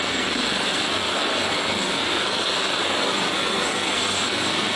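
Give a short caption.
MH-139A Grey Wolf twin-turboshaft helicopter running on the ground with its rotors turning. It makes a steady, unbroken rotor and engine noise with a high, steady turbine whine.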